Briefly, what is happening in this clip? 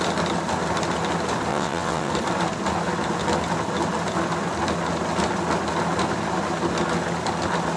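Small 3 lb Hollander beater running steadily: the electric motor's hum with the beater roll churning and grinding a slurry of harakeke (New Zealand flax) fibre in its tub.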